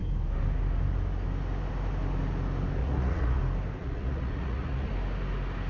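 Duramax LLY 6.6-litre V8 turbo diesel with a straight-piped exhaust firing up right at the start, then running at a steady idle that drops a little in level about three and a half seconds in.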